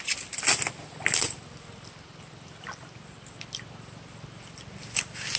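A hand rummaging through weeds in shallow, muddy pond water, making a few short, sharp rustles and splashes. The loudest comes about a second in, and a cluster follows near the end.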